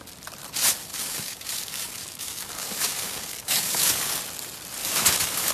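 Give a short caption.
Thin clear plastic garbage bags crinkling and rustling as they are grabbed and pulled about, in uneven bursts that come and go.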